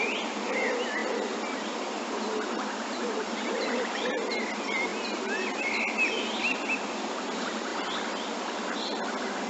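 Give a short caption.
Small birds chirping and calling again and again over a steady outdoor hiss, with a few sharp clicks in the later part.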